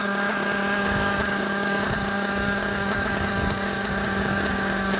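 Nitro glow engine of a 1/8-scale RC buggy idling steadily, a constant hum with a thin high whine above it, while its high-speed needle is turned counterclockwise to richen a mixture that was running lean and pinging at high speed.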